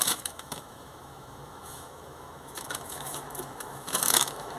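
Crinkling and rustling from handling grocery packaging: a short burst right at the start and another about four seconds in, with faint rustling between.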